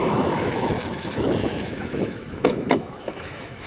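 Crunching of footsteps on loose gravel and stones, a dense grainy crackle that fades over the few seconds, with a few sharper scuffs near the end.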